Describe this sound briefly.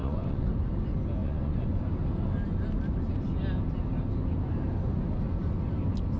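Cabin noise of an Airbus A320neo with CFM LEAP-1A engines landing.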